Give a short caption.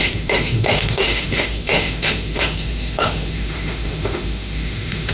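Steel spoon stirring and scraping chana dal, urad dal and black peppercorns as they roast in a stainless steel kadai: frequent sharp clicks and scrapes of metal on metal.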